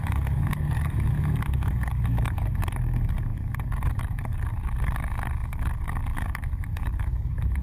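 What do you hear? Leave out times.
ATV engine running steadily while riding along a rough dirt trail, with short knocks and rattles from the machine going over bumps.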